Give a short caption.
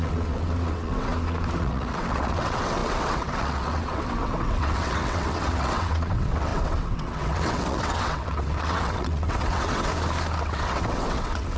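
Skis scraping and carving down groomed, packed snow, with wind rushing over the camera microphone; the rush rises and falls in waves through the run.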